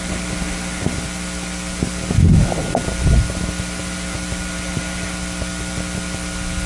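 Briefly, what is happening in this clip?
Steady electrical mains hum in the recording.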